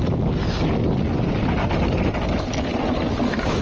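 Wind rushing over the camera microphone, with tyres rumbling on a dirt track and the frame rattling over bumps, as an electric mountain bike descends at high speed, the rider losing control.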